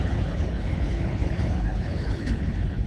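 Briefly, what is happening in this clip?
Strong wind buffeting the microphone, a steady low rumble over the sound of a freight train in a rail yard.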